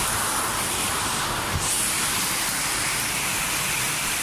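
Heavy rain falling steadily as a constant hiss on a flooded street, with a short low thump about two seconds in.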